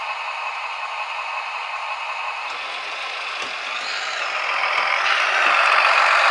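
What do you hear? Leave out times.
H0-scale model railbus running in along the layout's track.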